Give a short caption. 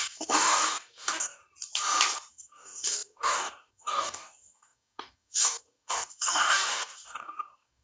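A man breathing hard from exertion during push-ups: short, heavy breaths in quick succession.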